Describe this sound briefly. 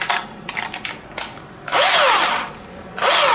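Cordless drill run in three short bursts, each a motor whine that spins up and winds down, while its chuck is tightened onto a hole-saw bit. A few light clicks from handling the chuck come first.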